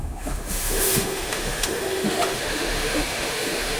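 3D printers running a print: the stepper motors give short, steady whining tones a couple of times over a constant hiss of fans.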